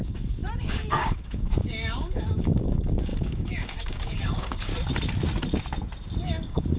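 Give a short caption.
Dogs barking in short barks on and off, mixed with indistinct voices.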